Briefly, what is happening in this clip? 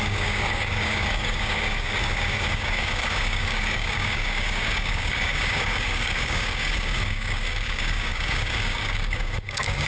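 Wind buffeting a car-mounted camera and slush and water spraying off the tyres as a turbocharged Toyota RAV4 with a 3S-GTE four-cylinder runs fast through standing water on ice, the engine note rising and falling faintly underneath.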